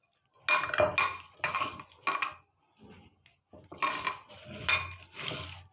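Glass plate clinking and scraping as fingers mix a wet spice paste on it: a run of short knocks and scrapes with a ringing glassy tone, in two bunches, about half a second in and again about three and a half seconds in.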